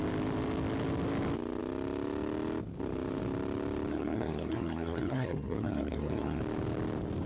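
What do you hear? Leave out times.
Royal Enfield twin-cylinder motorcycle with a Red Rooster aftermarket exhaust, ridden hard.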